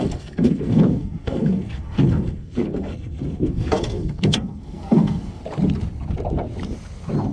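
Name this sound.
boat hull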